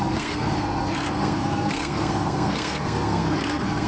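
Heavy truck's diesel engine revved hard and held high for a sound-level measurement, loud and steady with a regular pulse about every two-thirds of a second.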